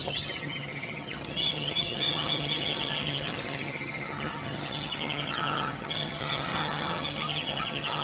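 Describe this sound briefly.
Wild birds calling.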